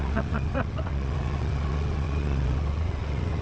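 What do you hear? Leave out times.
Can-Am ATV's Rotax V-twin engine running at low speed, a steady low drone, as the machine crawls along a muddy, puddled trail.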